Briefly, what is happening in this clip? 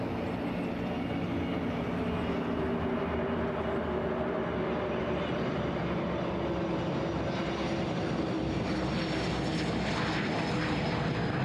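Gulfstream G150 business jet's twin Honeywell TFE731 turbofans at takeoff power as it accelerates down the runway.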